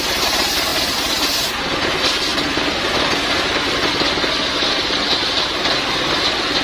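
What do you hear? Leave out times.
Homemade circular sawmill powered by a stationary engine, running steadily while its blade cuts lengthwise through a coconut palm log: the engine's drone mixed with the hiss of the saw in the wood.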